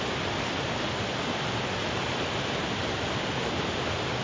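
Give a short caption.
Small river waterfall cascading over rock ledges into a pool: a steady, unbroken rush of water.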